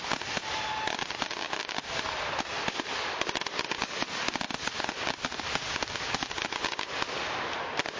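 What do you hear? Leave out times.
Aerial fireworks going off without a break: a dense, rapid run of bursting shells and popping and crackling stars.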